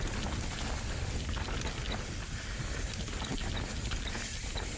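Downhill mountain bike riding fast over a loose dirt trail: wind buffeting the microphone over tyre noise, with scattered rattles and clicks from the bike.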